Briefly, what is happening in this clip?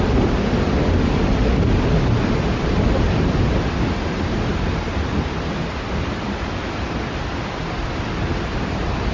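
Steady heavy rain with thunder rolling.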